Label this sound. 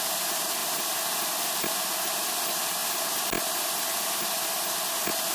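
noise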